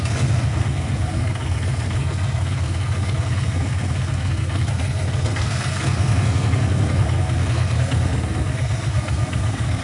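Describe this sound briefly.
10PD1 bus diesel engine idling steadily on a test run out of the vehicle.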